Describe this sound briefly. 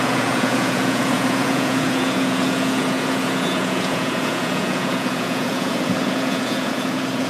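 Farm tractor's engine running steadily as it pulls a rear-mounted implement across the field, with a steady hum that grows gradually fainter as the tractor moves away.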